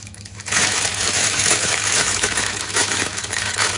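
Baking parchment and kitchen foil crinkling and rustling as they are pulled open by hand, starting softly and becoming a steady crackle within the first second.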